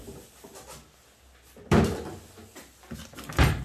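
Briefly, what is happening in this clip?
Unpacked air hose reel and its packaging handled on a wooden workbench.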